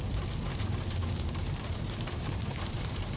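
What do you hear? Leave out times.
Rain striking a car's windshield and roof, heard from inside the cabin, over the low rumble of the car driving on a wet road.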